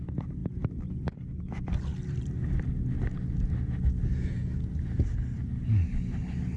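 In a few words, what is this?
motor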